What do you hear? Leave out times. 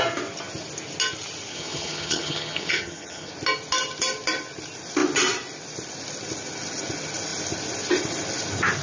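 Chopped onions sizzling in hot oil in an aluminium pressure cooker.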